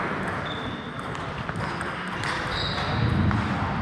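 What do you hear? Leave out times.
Table tennis balls clicking off tables and bats at several tables at once, in scattered, irregular ticks, over faint background voices.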